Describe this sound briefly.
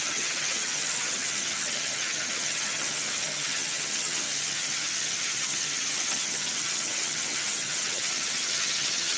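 Box 150 motorized corn sheller running steadily, with a dense rushing hiss of shelled maize kernels pouring and rattling out of the machine.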